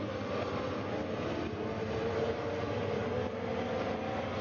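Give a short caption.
A pack of Legends race cars at speed, their Yamaha motorcycle engines running at high revs. Many engine notes overlap, rising and falling as the cars accelerate and lift through the turns.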